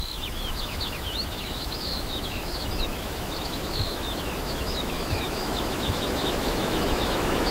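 Small birds chirping and twittering in quick, high-pitched runs over a steady faint outdoor hiss.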